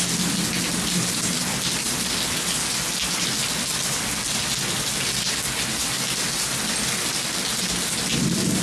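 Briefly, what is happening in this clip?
Rain falling steadily, with many individual raindrop hits.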